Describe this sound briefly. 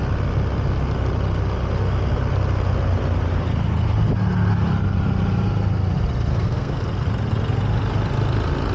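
Honda Beat scooter being ridden through traffic: its single-cylinder engine runs steadily under road noise, a constant low rumble with no sudden events.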